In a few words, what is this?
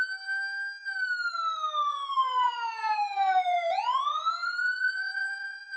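siren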